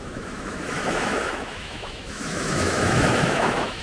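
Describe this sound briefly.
Small sea waves breaking on the shore.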